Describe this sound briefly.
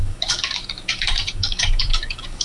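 Typing on a computer keyboard: an irregular run of key clicks.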